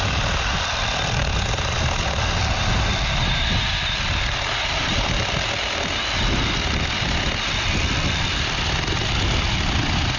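Cordless Milwaukee Hatchet chainsaw running steadily with a high motor-and-chain whine. It starts at full speed the instant the trigger is pulled and cuts off just as suddenly near the end.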